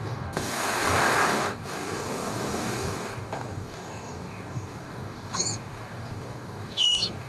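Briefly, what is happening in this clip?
Underwater recording of West Indian manatee calls.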